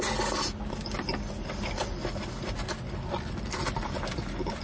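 A person biting into a shawarma wrap, with a sharp click and a short rustle in the first half-second, then chewing with small, irregular mouth clicks.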